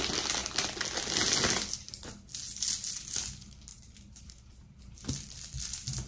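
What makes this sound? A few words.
packaging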